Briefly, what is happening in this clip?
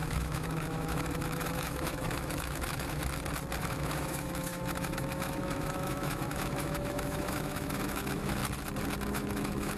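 Honda Civic rally car's 1.6-litre four-cylinder engine heard from inside the cabin at sustained high revs, with a steady hiss of tyres on gravel. The engine note climbs slowly.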